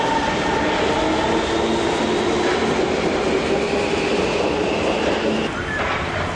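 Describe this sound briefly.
SMRT electric metro train running, with wheel-on-rail noise under several steady whines and one whine that rises in pitch as it gathers speed.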